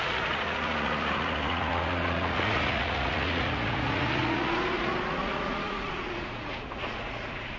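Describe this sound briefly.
A car driving on a gravel road, with tyre and road noise. Its engine note rises in pitch as it accelerates.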